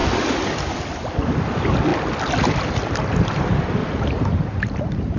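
Gentle waves washing up over the sand at the water's edge, with wind buffeting the microphone.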